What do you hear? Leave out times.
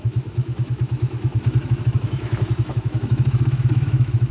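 Small motorcycle engine running steadily with a low, fast pulsing.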